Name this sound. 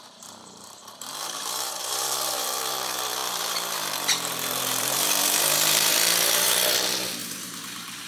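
moped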